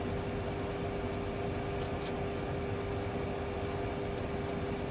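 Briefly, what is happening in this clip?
Steady cockpit hum of a Boeing 737 Classic full flight simulator with its engines at idle, holding short of the runway: a rough, even drone with a constant mid-pitched tone. A few faint clicks come through it.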